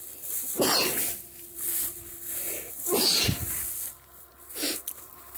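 A man gives two loud, forceful bursts of breath close to the microphone, about two seconds apart, each dying away within half a second.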